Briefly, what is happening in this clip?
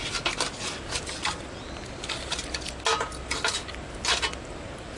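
Irregular short crackles and metallic clicks at a small folding wood-burning camp stove as it is tended with metal tongs.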